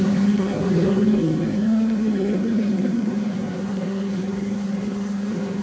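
2002 Ford SVT Lightning's supercharged 5.4-litre V8 with long-tube headers, running under load on a chassis dyno. Its pitch creeps up over the first few seconds, then eases and holds.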